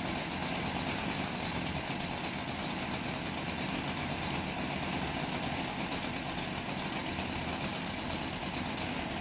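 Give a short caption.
Husqvarna 365 XP two-stroke chainsaw engines idling steadily with the saws set down on the ground.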